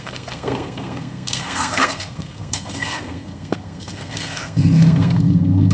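Steel ladle clinking and scraping against an aluminium kadai while stirring thick, simmering gravy. About five seconds in, a louder steady low rumble sets in.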